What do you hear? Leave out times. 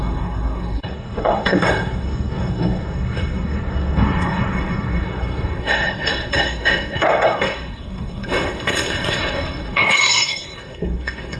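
Steel lug nuts being spun off a pickup's rear wheel and set down clinking on a concrete floor, with scattered short metal knocks and clinks.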